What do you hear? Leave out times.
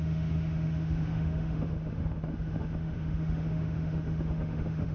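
Boat engine running steadily with the boat underway, a constant low drone.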